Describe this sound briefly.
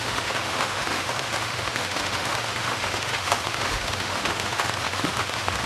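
Steady rain falling on the boat and the water, an even hiss throughout.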